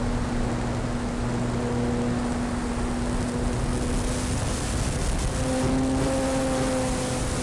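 Phoenix 2000 RC glider's electric motor and propeller running under power, a steady hum over the rush of wind past the fuselage-mounted camera. About five and a half seconds in, the hum rises a little in pitch and the wind hiss grows.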